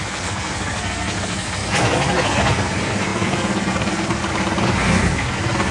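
Long-tail boat engine running steadily, getting louder about one and a half seconds in.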